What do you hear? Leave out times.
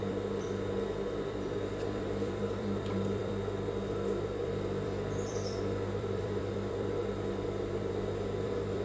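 Industrial lockstitch sewing machine stitching lace trim onto a fabric collar. Its motor hums steadily.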